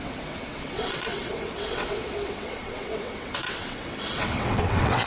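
Crickets trilling, a rapid high-pitched trill in runs of about a second with short breaks. A single soft click about three seconds in, and a low hum comes in near the end.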